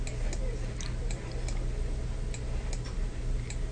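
Computer mouse button clicking unevenly, about nine short sharp clicks over a low steady hum.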